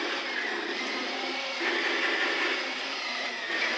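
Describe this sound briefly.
Battery-powered ride-on toy tank driving over a hardwood floor.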